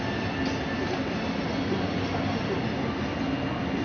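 Steady, even background rumble at a constant level, with faint voices murmuring in it.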